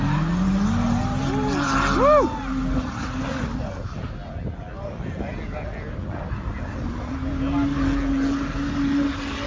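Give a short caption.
Drift car engine revving up and dropping back again and again as the car slides, with tires squealing in long stretches during the drifts.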